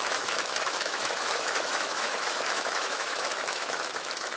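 Studio audience applauding, a dense patter of many hands clapping that dies away near the end.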